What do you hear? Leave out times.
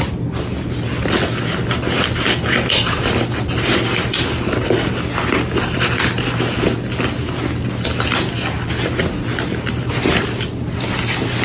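A TropicFeel Shell nylon backpack being handled and closed up.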